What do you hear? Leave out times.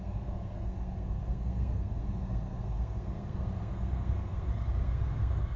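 A car driving along a road: a steady low rumble of engine and tyres.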